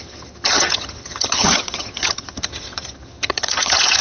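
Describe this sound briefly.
Shiny foil wrapper of a trading-card pack being torn open and crinkled by hand.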